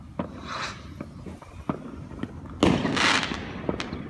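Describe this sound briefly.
Fireworks going off: about eight sharp bangs at uneven intervals.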